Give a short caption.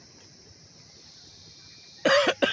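A few short, loud mouth sounds from a man eating noodles with chopsticks, over steady insect chirping.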